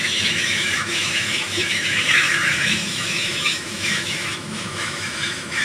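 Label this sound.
heat gun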